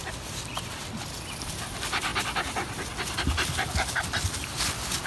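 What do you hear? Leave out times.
A small shaggy dog panting, faint, with scattered small clicks through it.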